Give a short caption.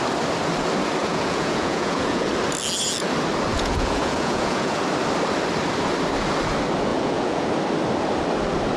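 Steady rushing of a fast-flowing mountain river.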